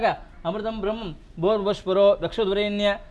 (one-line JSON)
{"title": "Eswaran Dharmaraja Kovil St, near Iyengar Bakery, Heritage Town, Puducherry, Inde - Pondicherry - Shri Vedapuriswarar Temple", "date": "2008-05-01 16:00:00", "description": "Pondicherry - Shri Vedapuriswarar Temple\nBénédiction", "latitude": "11.94", "longitude": "79.83", "altitude": "10", "timezone": "Asia/Kolkata"}